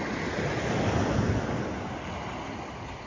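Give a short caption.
Small waves washing onto a sand beach.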